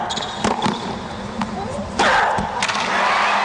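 Tennis ball struck by rackets in a rally, sharp knocks in the first second. About two seconds in, a stadium crowd breaks into loud cheering and applause as the set point is won.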